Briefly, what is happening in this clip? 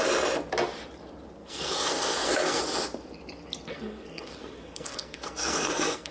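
Instant ramen noodles being slurped.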